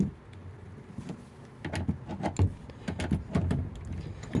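Socket wrench with an extension turning the seatbelt anchor bolt as it is backed out: a quiet start, then irregular light metal clicks and knocks from about two seconds in.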